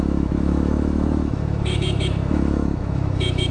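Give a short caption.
Exhaust of a 2024 Jawa 350's single-cylinder engine running with its dB killer removed, heard from the saddle while riding. The revs climb and fall back several times.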